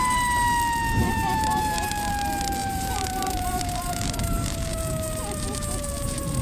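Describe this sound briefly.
A CO2 cartridge, punctured by a .22 LR round, spinning as the gas vents. It gives a high whistle that slides slowly lower and fades as the pressure runs down.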